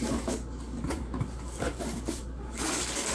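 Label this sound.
packing paper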